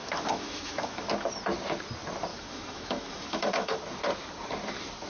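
Irregular clicks and light taps from working a screw by hand into the plastic end of an LED batten light fitting, with a quick run of clicks a little under three and a half seconds in.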